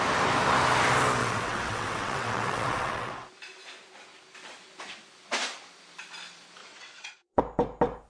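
A loud rushing swell with some held tones cuts off about three seconds in, followed by faint clinks of kitchen utensils and pans. Near the end a hand knocks three times in quick succession on a wooden door.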